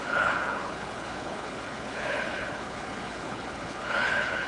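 A woman's breathing, three short breaths about two seconds apart, as she is still catching her breath after a high-intensity workout.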